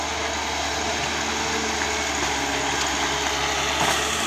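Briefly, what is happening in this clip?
Caterpillar 320D excavator's diesel engine running steadily under hydraulic load while it digs, its pitch shifting slightly as the arm works.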